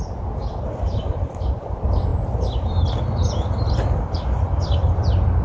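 Small birds chirping, with short high notes repeated every fraction of a second, over a steady low outdoor rumble.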